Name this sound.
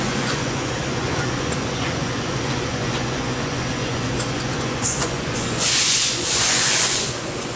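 hiss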